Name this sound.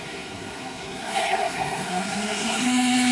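CNC router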